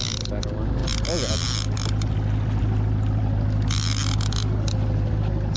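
Convector CV20D line-counter trolling reel being cranked to bring in a hooked coho salmon, its gears clicking as the handle turns, over the steady low drone of the boat's motor.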